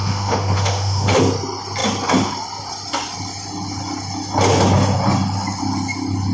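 Hitachi hydraulic excavator's diesel engine running steadily as the machine works and swings, with a few sharp clanks and knocks from the machine, about one, two, three and four seconds in, the loudest about four seconds in.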